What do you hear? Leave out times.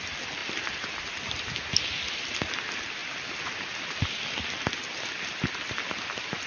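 Steady rain falling on rocky mountain ground, with a few sharp ticks standing out.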